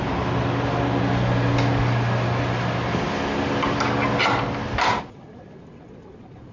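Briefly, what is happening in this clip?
A steady mechanical hum with a low drone, from a motor running evenly.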